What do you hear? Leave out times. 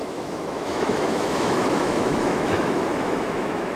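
Atlantic Ocean surf washing onto a beach in a steady rush of water noise.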